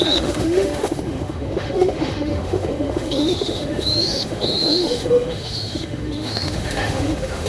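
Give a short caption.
A flock of feral pigeons cooing, low overlapping coos running on without a break, with short high chirps repeating over them.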